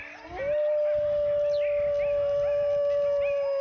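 Wolf howling: one long, steady howl that starts about half a second in and sags slightly in pitch near the end.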